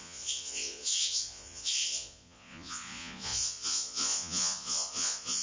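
Trigger spray bottle of degreaser squirting onto a metal mesh grease filter: a series of short hissing squirts, scattered at first, then coming quickly, about three a second, from about three seconds in.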